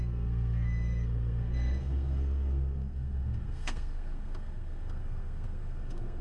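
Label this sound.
garbage truck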